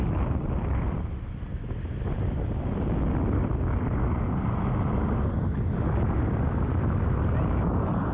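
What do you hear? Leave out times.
Wind buffeting an action camera's microphone together with rushing water and spray as a barefoot water skier is towed at speed.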